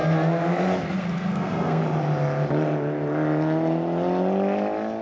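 Rally car engine running hard under load, its note rising slowly as it accelerates. Near the end a sharp click is followed by an abrupt jump to a higher engine note.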